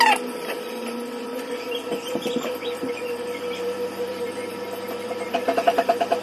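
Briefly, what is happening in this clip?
Steady hum throughout.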